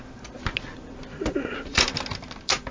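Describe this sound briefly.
Plastic retaining clips of a ThinkPad X240's screen bezel popping loose as the bezel is pried off by hand.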